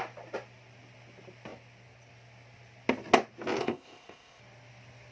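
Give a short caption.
Plastic dog bowls knocking and scraping on a tile floor as small dogs eat from them: a few single clicks.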